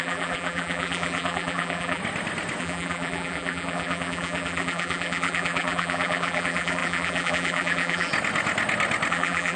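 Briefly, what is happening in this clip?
Antique John Deere two-cylinder tractor engine working hard under load as it pulls a weight-transfer sled, with a steady firing beat.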